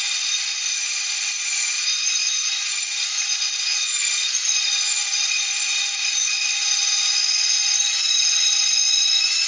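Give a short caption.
Oscillating detail sander with a 220-grit triangular pad running and sanding the cured epoxy and fiberglass of a surfboard repair: a steady high-pitched whine with many overtones.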